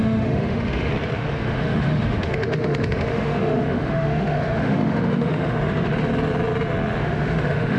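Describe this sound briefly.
Yamaha dirt bike engine running under way, the revs rising and falling as it is ridden through the gears, with other motorbikes and quads running close by.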